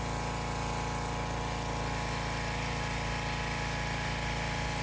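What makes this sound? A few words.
pressure washer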